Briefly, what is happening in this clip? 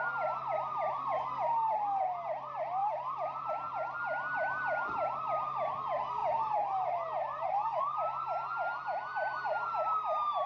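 Ambulance siren sounding continuously.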